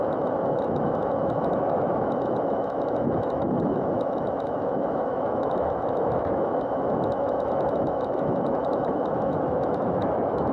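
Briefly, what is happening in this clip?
Razor MX500 electric mini dirt bike riding steadily: a faint, even motor whine over a constant rush of tyre and wind noise.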